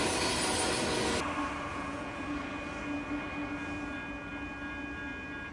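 Freight train boxcars rolling past close by. About a second in, the sound changes abruptly to a steady tone of several pitches over fainter train noise, and the tone stops just before the end.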